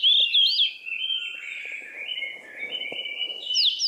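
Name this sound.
bird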